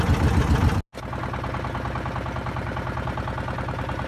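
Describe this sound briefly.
Engine running steadily with fast, even firing pulses.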